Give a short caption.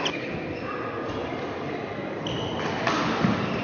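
Badminton rally: racket strings striking the shuttlecock in an irregular series of sharp hits, with short high-pitched shoe squeaks on the court floor and a background murmur of the hall.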